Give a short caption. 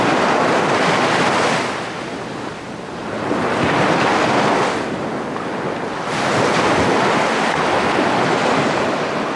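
Surf washing up a beach.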